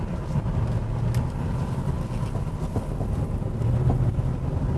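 Inside the cab of a 2002 Suburban, its 8.1-litre V8 runs steadily at part throttle along with tyre and road noise. The engine note swells slightly about four seconds in.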